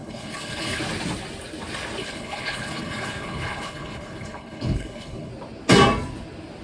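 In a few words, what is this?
water pouring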